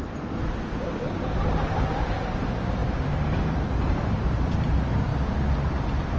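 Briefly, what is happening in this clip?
Outdoor city ambience: a steady low rumble of distant traffic, with no distinct events.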